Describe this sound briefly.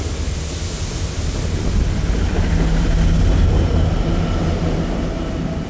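A freight train of tank wagons hauled by Class 69 diesel locomotives passing close by, with the diesel engine running and the wagon wheels rolling over the rails. It grows louder to a peak as the train passes.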